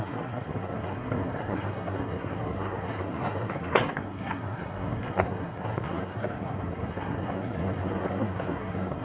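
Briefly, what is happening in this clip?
Steady hiss and crackle of a worn old optical film soundtrack, with scattered clicks and pops.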